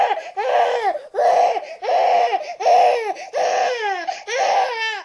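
Baby crying: about seven short wails in a row, each dropping in pitch at its end, the last one breaking into a quavering wail.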